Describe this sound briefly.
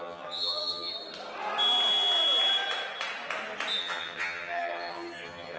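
Basketball shoes squeaking on a sports-hall floor.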